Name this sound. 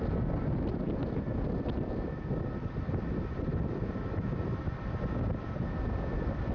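car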